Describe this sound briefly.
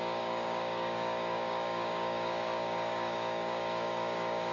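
Dyna Myte 1007 CNC mill running through a program, its motors giving a loud, steady whine made of several tones.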